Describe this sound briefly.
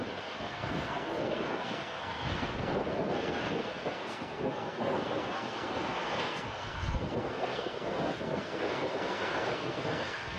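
Twin jet engines of a Boeing 737 running at low taxi power while the airliner turns on the runway, with gusts of wind buffeting the microphone.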